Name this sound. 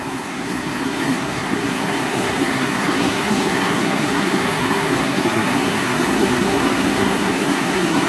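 rushing water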